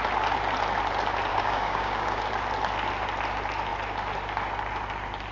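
Audience applause, a dense patter of clapping that thins out toward the end, greeting a potted red.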